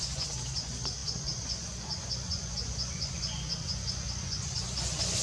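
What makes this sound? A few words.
insect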